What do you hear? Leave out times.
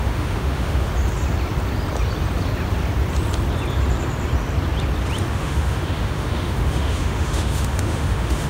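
Riverside ambience: a steady low rumble of wind and flowing river water, with scattered short bird chirps.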